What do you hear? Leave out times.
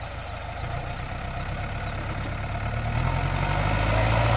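JCB 3DX backhoe loader's diesel engine running.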